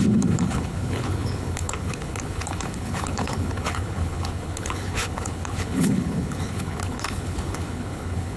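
Scattered, irregular clicks of a laptop keyboard and touchpad being worked, over a steady low room hum, with a brief louder low sound at the very start.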